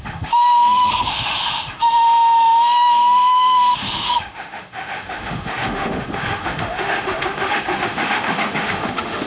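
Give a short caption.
Miniature railway locomotive's whistle blowing as the train passes.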